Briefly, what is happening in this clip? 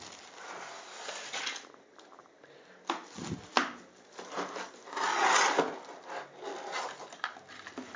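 Packaging being handled as a plastic-wrapped keyboard is pulled from its cardboard box: irregular rustling and crinkling of plastic and cardboard, with a few sharp taps and clicks.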